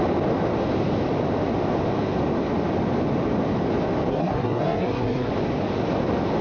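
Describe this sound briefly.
Suzuki GSX650F motorcycle riding at road speed, heard as a steady rush of wind over the microphone with the engine underneath.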